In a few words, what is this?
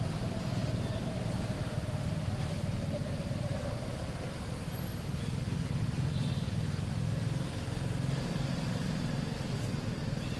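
engine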